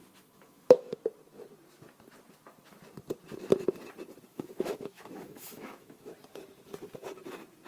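Handling noise from a plastic cup and handheld phone being carried: one sharp click about half a second in, then irregular small clicks and rustling.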